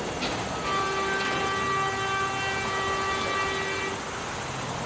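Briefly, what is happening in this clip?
Train horn sounding in blasts.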